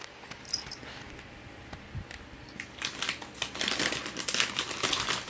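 Crinkling of a tortilla chip bag being handled, growing into dense crackling from about two and a half seconds in.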